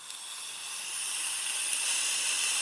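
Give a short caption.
A long drag on a box-mod e-cigarette.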